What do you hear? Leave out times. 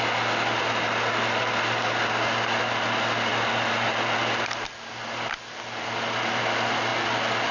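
Steady background noise: a low constant hum under a hiss.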